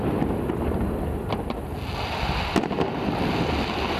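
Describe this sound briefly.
Fireworks display: a continuous fizz and crackle, broken by many sharp bangs.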